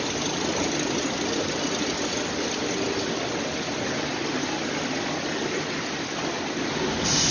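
Steady hum and rumble of the Skylink automated people-mover train at the platform. Near the end comes a sudden loud hiss of air that lasts about a second.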